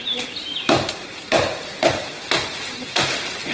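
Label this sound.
chopping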